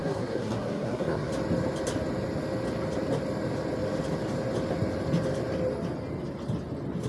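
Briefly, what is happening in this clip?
ROPA Maus beet cleaner-loader running, with its conveyor dropping sugar beet into a truck body with scattered knocks.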